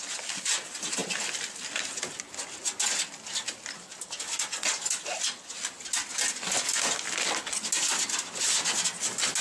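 A dog sniffing and snuffling in quick, irregular bursts at a pile of firewood, with scrabbling and rustling of wood and a plastic tarp, as it searches for a wood rat hidden in the pile.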